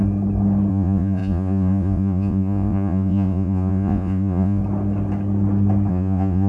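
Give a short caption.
Front-loading washing machine in its wash tumble: the drum motor hums steadily as the drum turns and the wet clothes tumble and slosh inside.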